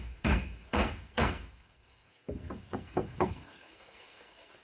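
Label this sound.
wood striking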